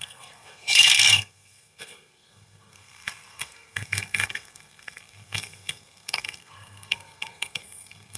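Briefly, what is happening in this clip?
Stainless-steel kitchenware clinking and knocking: the pot, spoon and tea strainer against a steel cup and plate as tea is strained.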